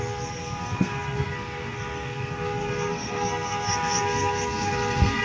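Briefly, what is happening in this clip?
Multi-note horn of an approaching GE GEU40 diesel-electric locomotive, faint and distant.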